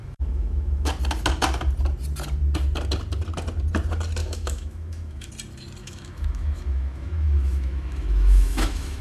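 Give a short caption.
Toy cars and their plastic packaging being handled.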